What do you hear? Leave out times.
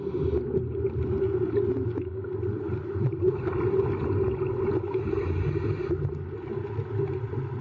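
Underwater sound of a scuba dive: a steady low drone.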